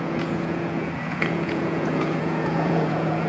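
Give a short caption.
Steady low mechanical hum, like an idling engine, over general background noise.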